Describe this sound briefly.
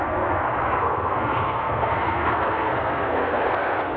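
Boeing 737-700's CFM56-7B turbofan engines running loud and steady as the airliner rolls out on the runway after landing.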